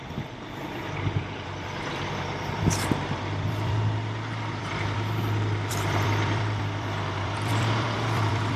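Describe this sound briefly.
Heavily loaded dump truck's diesel engine running steadily under way, heard from inside the cab.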